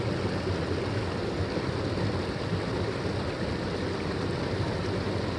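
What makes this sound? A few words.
waterfall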